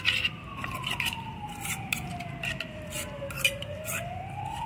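A metal spoon scraping and clinking irregularly against a steel bowl as thick coriander chutney is stirred. Under it a siren wails, its pitch sliding slowly down for about four seconds and then climbing again near the end.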